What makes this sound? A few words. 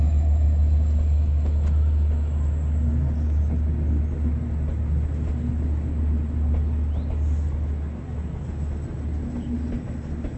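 passenger train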